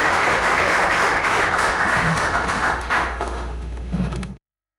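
Audience applauding, thinning out after about three seconds and then cutting off abruptly.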